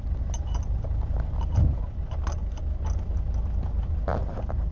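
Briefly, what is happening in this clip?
Vehicle engine idling with a steady low rumble, with scattered light metallic clinks as a steel tow shackle is handled.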